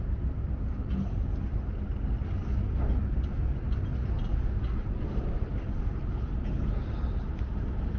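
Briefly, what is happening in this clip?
Harbour ambience: a steady low machinery and traffic rumble with a faint constant hum, and a few light clanks scattered through it.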